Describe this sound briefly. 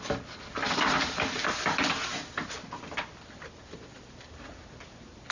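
Pages of a paper planner being flipped and rustled by hand.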